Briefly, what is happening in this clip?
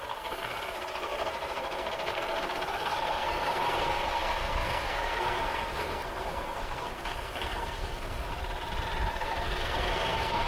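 Motorcycle engine running steadily.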